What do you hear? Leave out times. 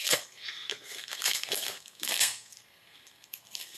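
Plastic shrink-wrap being torn and peeled off a Blu-ray SteelBook case: irregular crinkling and tearing.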